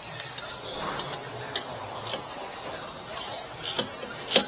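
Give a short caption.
Sharp clicks and light metallic knocks as parts of a car's front disc brake caliper are handled, scattered irregularly.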